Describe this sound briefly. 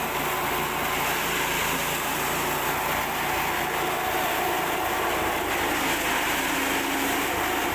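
Forage chaff cutter with a six-blade rotor, driven by a 6.5 hp petrol engine, running at speed while corn stalks are fed in and chopped. The engine and the cutting make a loud, steady mechanical din.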